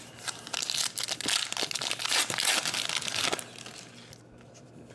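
Foil wrapper of a Prizm basketball card pack being torn open and crinkled in the hands, a dense crackling that stops about three and a half seconds in.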